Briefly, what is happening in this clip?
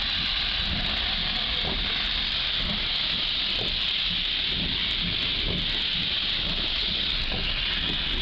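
GWR Hall-class 4-6-0 steam locomotive No. 4936 Kinlet Hall letting off a lot of steam: a loud, steady hiss with a low rumble from the moving train underneath.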